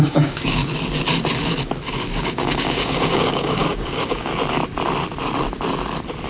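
A razor blade cutting a page out of a telephone directory: faint, irregular scratching and rustling of the blade drawn through paper.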